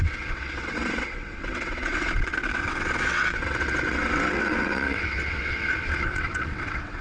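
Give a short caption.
Two-stroke ČZ motocross motorcycle heard on board, its engine revving up and down through the gears as it rides a dirt track.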